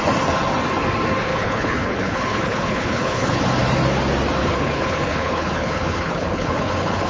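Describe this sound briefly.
Steady street noise with vehicle engines running, and a faint steady whine on top.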